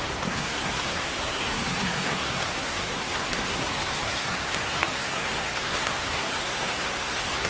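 Steady rain falling, beginning suddenly just after the start, with faint scattered drop ticks and one sharper tick about four and a half seconds in.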